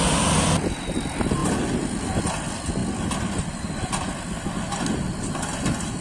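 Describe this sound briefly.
Deutz-Fahr combine harvester running as it cuts wheat, its engine and machinery hum steady and growing louder as it comes close.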